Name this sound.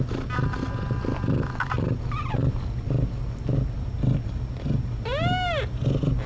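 kitten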